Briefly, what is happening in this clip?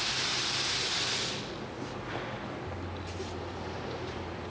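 Industrial laundry machinery running with a steady low hum.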